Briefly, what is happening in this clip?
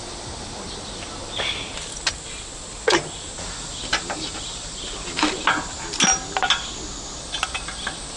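A few scattered sharp clicks and knocks.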